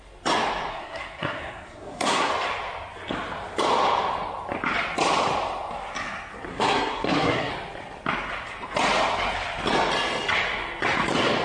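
Tennis rally: a ball struck back and forth by rackets and bouncing on the hard court, a sharp hit every second or two, each echoing in a large metal-clad indoor hall.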